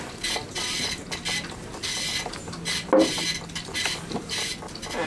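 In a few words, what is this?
room tone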